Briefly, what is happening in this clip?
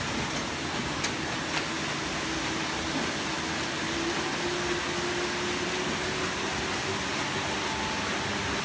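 Muller Martini Bravo Plus Amrys saddle stitcher running.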